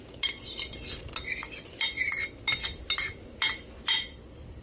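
A steel spoon scraping and tapping against a serving bowl, about a dozen sharp clinks, as shredded chicken is knocked out of it into a pot of soup.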